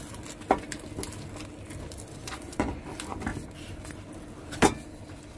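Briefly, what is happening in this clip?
Flat wooden stick stirring and mashing thick ragi (finger millet) dough in an aluminium pot, with soft squelching scrapes and about half a dozen sharp knocks of the stick against the pot. A steady low hum runs underneath.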